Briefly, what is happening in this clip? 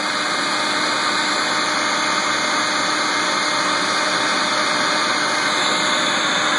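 Bee vacuum's motor running steadily, drawing air through the hose to suck a honey bee swarm off a tree branch: an even rushing with a faint constant whine.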